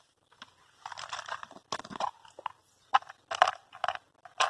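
Irregular short crunching and rattling handling noises, several in quick succession: a small plastic pot of pop-up boilies being opened and rummaged through.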